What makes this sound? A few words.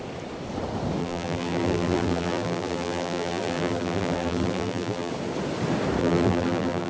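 ocean waves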